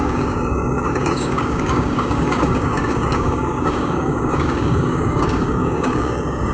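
LiuGong crawler excavator's diesel engine running steadily while the boom and bucket work into soil, with a held hum and a few light clicks.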